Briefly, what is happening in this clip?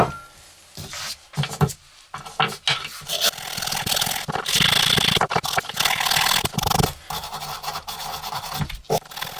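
Small wire brush scrubbing a wet, rusty key.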